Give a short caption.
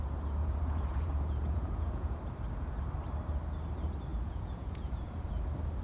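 Outdoor ambience: a low, uneven rumble with faint, short bird chirps scattered through it.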